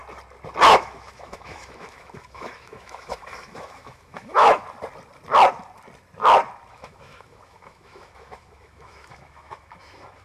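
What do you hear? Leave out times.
A dog barking in two runs.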